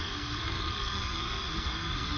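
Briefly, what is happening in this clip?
Cotton candy machine running: a steady motor hum with a constant high whine from the spinning head.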